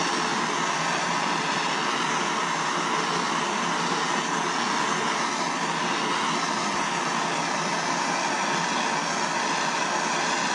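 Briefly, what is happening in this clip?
Harris air-acetylene turbo torch with a size 4 tip burning with a steady, unbroken hiss, heating a buckle from underneath to bring it up to the temperature that melts hard silver solder.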